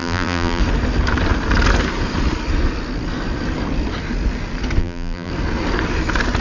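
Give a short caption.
Mountain bike riding down a dirt trail at speed: tyres rolling over packed dirt and loose gravel, with a steady low rumble of wind on the microphone.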